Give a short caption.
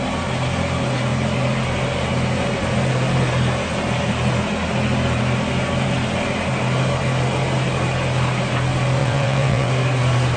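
Kubota BX compact tractor's three-cylinder diesel engine running steadily at a constant speed as the tractor drives slowly closer over gravel.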